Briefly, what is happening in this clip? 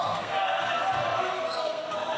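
Floorball game sound in a large sports hall: players and spectators calling and shouting indistinctly, over frequent sharp clacks of plastic sticks and the hollow ball on the hall floor.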